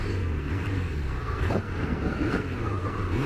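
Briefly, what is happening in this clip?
Suzuki Bandit inline-four motorcycle engine heard from the rider's camera, its revs repeatedly rising and dropping as the throttle is worked while filtering slowly between queued cars.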